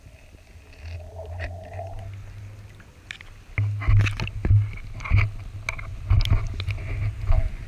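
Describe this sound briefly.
Handling noise of a GoPro in its waterproof housing on a cord.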